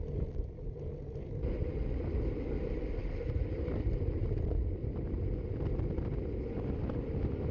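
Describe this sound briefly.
Wind buffeting the microphone of a camera mounted on a moving road bike, mixed with tyre-on-asphalt rumble: a steady, low, dense rushing noise.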